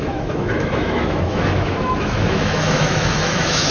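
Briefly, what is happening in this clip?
Heritage steam-train passenger carriages rolling slowly over jointed track: a steady rumble with wheels clacking and brief metallic flange squeals.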